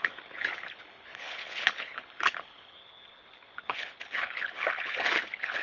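White-tailed bucks scuffling through dry leaf litter: dense rustling and crackling with sharp clicks, in two spells broken by a short pause about two seconds in.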